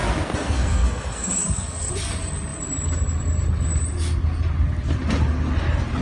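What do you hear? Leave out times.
Autocar garbage truck's engine running while its New Way Sidewinder automated side arm picks up and dumps trash carts.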